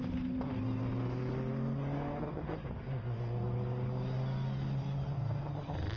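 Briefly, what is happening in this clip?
Rally cars at full effort on a tarmac stage: engines revving hard and changing up through the gears, the pitch climbing in steps and falling away when the throttle is lifted, with two cars heard at once in places.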